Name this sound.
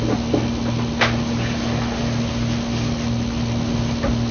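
machine hum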